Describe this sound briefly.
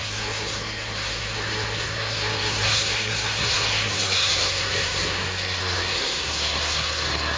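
Tractor engine running steadily.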